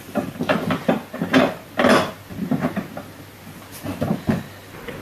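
Irregular plastic clicks, knocks and rattles of a ride-on toy car's steering wheel and wiring being handled and fitted, loudest about two seconds in and thinning out after three seconds.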